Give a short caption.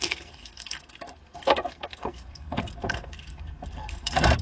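Ignition key jangling and metal clicking and knocking as a new lock cylinder is pushed and worked into an Opel Corsa B's steering-column ignition housing.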